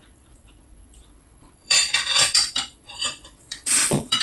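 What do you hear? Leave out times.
Metal cutlery clinking and scraping on a ceramic plate while eating.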